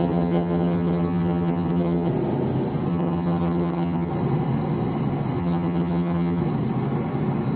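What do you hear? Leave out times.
1992 Clean Burn CB2000 waste oil furnace burner running on used motor oil with its oil pressure turned up: a loud, steady rushing noise of blower, air-atomizing nozzle and open flame.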